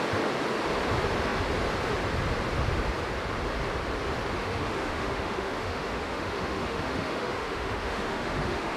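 Sea surf washing on the shore, a steady rushing with no separate breakers standing out. A few low bumps come near the end.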